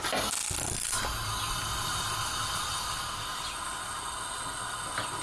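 Gas stove burner being lit: a click, then a short loud rattling burst of ignition about half a second in, followed by the steady hiss of the burning gas under the frying pan.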